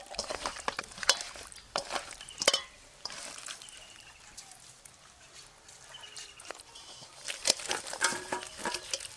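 Raw fish pieces being mixed by hand with spice paste and mustard oil in a steel bowl: wet squelches and light clinks against the metal, sparser in the middle and busier again near the end.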